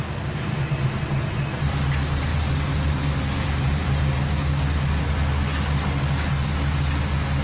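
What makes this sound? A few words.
machine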